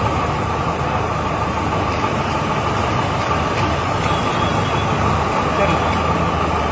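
Steady road traffic noise: a continuous rumble and hum of passing vehicles.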